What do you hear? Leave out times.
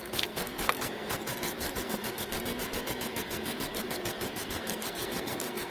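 Aerosol spray-paint can spraying a base coat in several short hisses.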